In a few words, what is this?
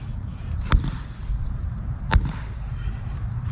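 sledgehammer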